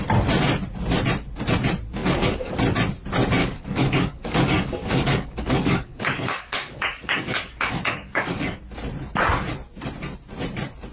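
A bed knocking over and over under someone jumping up and down on it, about three knocks a second and a little faster in the second half, with one louder knock about nine seconds in.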